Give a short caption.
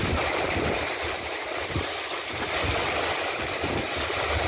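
Wind buffeting the microphone in uneven gusts, over small waves breaking and washing on a lakeshore.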